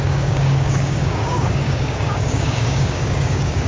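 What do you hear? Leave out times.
Outdoor ambience.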